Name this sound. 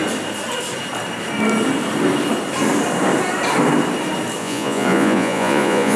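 voices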